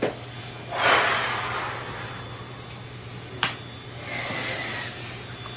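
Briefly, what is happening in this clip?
A woman taking slow, deep, audible breaths in and out.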